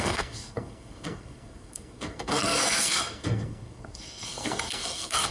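Chopped peppers and mushrooms scraped and slid off a wooden cutting board onto a pizza: a rough scraping rasp lasting under a second about two and a half seconds in, and a shorter scrape near the end. A brief rustle of cheese shreds shaken from a plastic bag opens it.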